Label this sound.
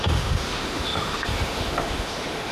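forest ambience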